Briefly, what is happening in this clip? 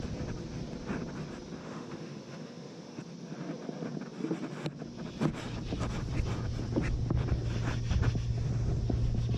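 Jacket fabric rubbing on the camera microphone, with scattered clicks and knocks.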